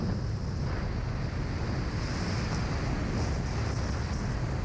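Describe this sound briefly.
Steady, loud rush of freefall wind buffeting a skydiver's camera microphone.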